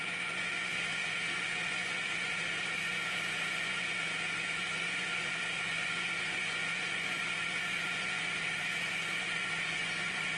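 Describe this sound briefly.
Countertop blender with a glass jar running at steady speed, puréeing a liquid mole sauce mixture.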